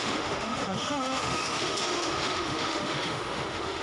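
Steady mall background noise: a mechanical hum with a thin, constant high whine, and faint voices of passers-by.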